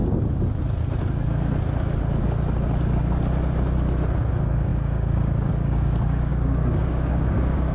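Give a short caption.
Motorcycle engine running at a steady pace while riding an unpaved gravel road, with wind on the microphone.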